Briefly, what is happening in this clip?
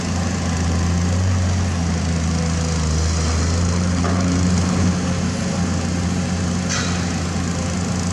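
Komatsu PC210-10 excavator's diesel engine running under working load, a steady hum that dips and picks up again a few times as the arm and bucket move.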